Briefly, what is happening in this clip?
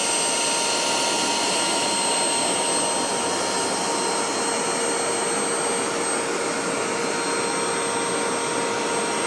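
Dyson DC07 upright vacuum cleaner's motor winding down and fading out after being switched off.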